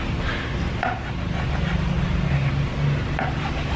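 Chef's knife cutting down through a thin egg omelette and knocking on the cutting board twice, the knocks about two and a half seconds apart, over a steady low hum.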